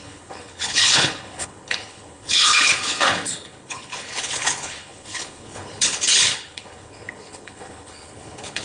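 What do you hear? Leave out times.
Metal clattering and scraping: pieces of thin stainless steel sheet and a steel rule being slid and set down on the work surface. There are three loud clatters.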